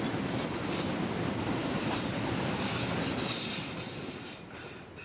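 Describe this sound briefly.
Freight train of fuel tank wagons passing close by, its wheels clattering over the rail joints.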